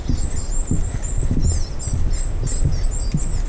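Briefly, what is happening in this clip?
A flock of small songbirds giving many thin, very high-pitched chirping calls, one after another throughout, over irregular low thuds of footsteps.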